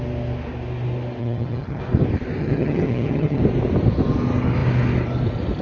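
Steady low hum of a running motor, unchanging in pitch, with footsteps rustling through grass from about two seconds in.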